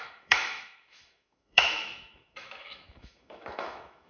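Metal tool striking a small Tecumseh engine's flywheel to knock it loose: three sharp blows, the third the loudest and ringing, followed by a couple of seconds of scraping and rattling metal.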